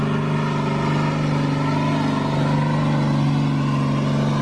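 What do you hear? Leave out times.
Pickup truck engine revved hard for a burnout.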